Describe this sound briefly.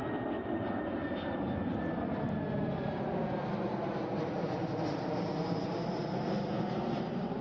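Airbus A320's twin jet engines at high thrust as it climbs away in a go-around and passes overhead: a loud, steady jet roar with a whine that slowly falls in pitch and a sweeping quality as it goes over.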